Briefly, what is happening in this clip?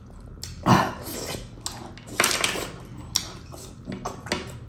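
Close-miked eating: a man gnawing and chewing mutton off a leg bone, with wet smacking, slurping and finger-sucking sounds at irregular intervals.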